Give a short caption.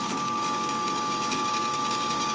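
3D printer's stepper motors running as it prints: a steady high whine with shifting lower tones as the head and bed move, and a few short clicks.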